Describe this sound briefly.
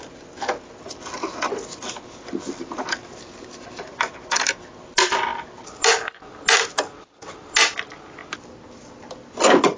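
Scattered knocks, clicks and short scrapes from a 1959 Philips Futurit radio's cabinet and its cloth-covered grille frame being handled and pulled apart.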